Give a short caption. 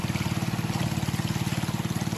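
A boat's engine running steadily at cruising speed, with a fast, even beat, over the rush of water and wind as the boat cuts through the waves.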